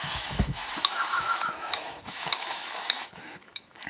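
Chopsticks rapidly scraping and clicking against a ceramic rice bowl held to the mouth as rice is shovelled in, with small eating noises.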